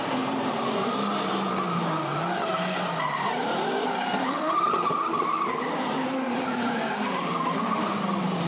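Two cars drifting in tandem, their engines revving up and down over and over as the throttle is worked through the slides, with tyres skidding on the tarmac.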